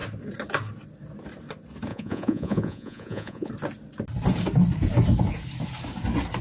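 Cardboard delivery boxes being handled and opened: scattered taps and clicks with scraping and rustling of cardboard, growing busier and louder about four seconds in.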